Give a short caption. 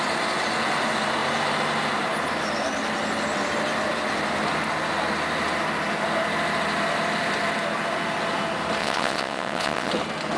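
Interior of a 1992 Scania CN113ALB articulated diesel bus on the move: quieter running with rattles and knocks.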